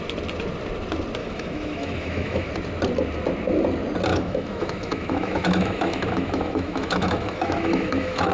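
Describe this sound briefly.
Homing pigeons cooing in low, repeated murmurs, with scattered sharp clicks and knocks.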